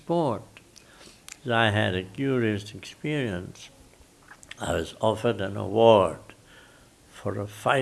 University of Kwa-ZuluNatal, CCS, South Africa - the late Dennis Brutus speaks truth to South African history...
the late Dennis Brutus, poet, activist, freedom fighter talks about the challenges of memory and history in South Africa. the recording was made in Dennis' office at the Centre for Civil Society where Dennis was active as Honorary Professor at the time. The recording was made in the context of the Durban Sings project and is also part of its collection.
listen to the entire interview with Dennis here: